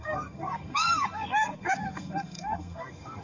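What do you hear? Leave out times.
A litter of two-week-old pit bull puppies whimpering and squeaking: many short, overlapping little cries.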